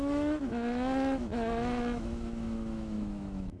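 Motorcycle engine running at steady high revs while riding, a single droning note whose pitch dips briefly twice, then slowly falls and cuts off suddenly just before the end.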